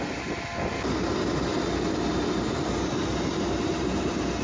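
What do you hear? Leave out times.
Shelled corn pouring out through the bottom hopper of a semi grain trailer into the unloading pit: a steady rush of kernels over a constant machinery hum.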